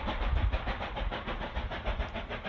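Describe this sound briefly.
Steam locomotive working a passenger train away.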